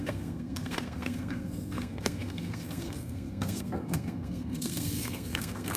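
Sheets of paper handouts rustling and sliding as they are taken off a stack and passed out, with scattered light clicks and taps and a longer rustle near the end.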